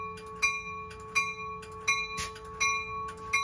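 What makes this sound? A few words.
railroad bell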